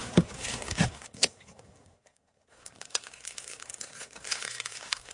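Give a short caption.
Slime being squeezed and kneaded by hand in several short clips one after another, one of them a green slime studded with foam beads: dense crackling and popping.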